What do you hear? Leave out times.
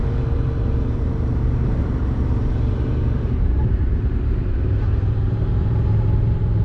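Yamaha Ténéré 700's parallel-twin engine, fitted with an Akrapovič exhaust, running steadily while the bike is ridden.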